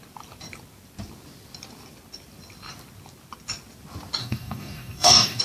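Soft chewing and small clicks of a metal fork, then a sharp clink of the fork against the glass plate about five seconds in, with a softer second clink just after.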